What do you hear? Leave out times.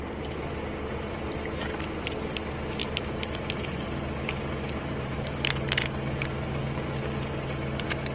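Steady low hum of an engine idling, with scattered faint clicks and ticks over it.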